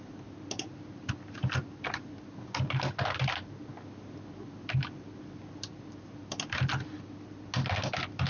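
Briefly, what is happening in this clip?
Typing on a computer keyboard in about a dozen short bursts, each a word or two long, with brief pauses between them.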